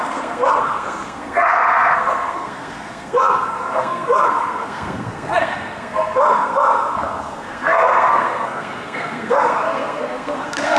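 A dog barking repeatedly in short, sharp barks about once a second, each echoing in a large indoor hall.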